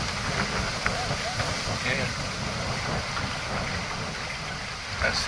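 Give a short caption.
Wind on the microphone and water rushing along the hull of a small wooden sailing yacht under way, a steady noise with scattered small ticks and knocks.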